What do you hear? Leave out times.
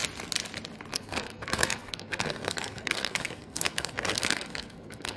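Brown sugar being poured from a crinkling plastic packet into a glass canister: the packet rustles and crackles continuously while the sugar falls into the jar.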